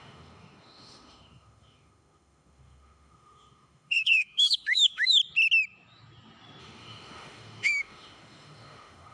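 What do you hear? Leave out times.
Male oriental magpie-robin (kacer) singing.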